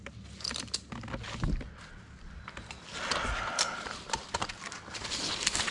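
Branches and brush crunching and scraping, with scattered sharp snaps and a louder stretch of rustling about halfway through.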